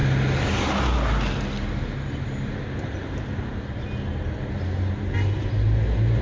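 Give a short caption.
Road traffic: several cars pass one after another, each swelling and fading over a steady low rumble.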